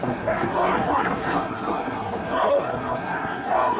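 People's voices speaking over a low background of crowd noise in the arena.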